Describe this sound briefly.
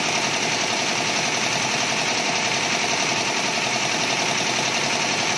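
Yonthin multi-head computerized embroidery machine stitching at speed: a steady, rapid mechanical clatter of the needle bar working through the fabric.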